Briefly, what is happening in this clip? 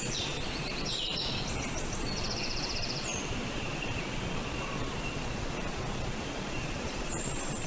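Steady hiss of forest ambience on an outdoor nest-camera microphone, with a faint, steady high tone and several short, high bird calls scattered through.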